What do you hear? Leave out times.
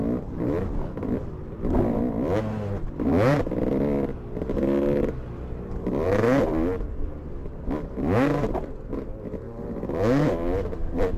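Motocross dirt bike engine heard from on board, revving up and dropping back over and over as the rider accelerates and shifts around the track.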